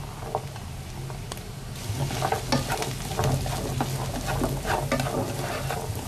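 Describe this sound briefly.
Diced carrots tipped into a hot nonstick frying pan of Chinese sausage and dried shrimp and stir-fried with a wooden spatula.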